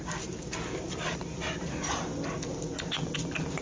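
Rhodesian Ridgeback giving a quick run of five or six short, sharp yips about three seconds in, the first of them the loudest.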